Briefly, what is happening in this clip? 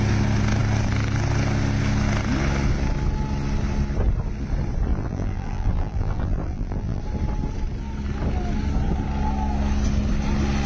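Light helicopter coming in to land and settling on its skids, its rotor and engine running loud and steady throughout.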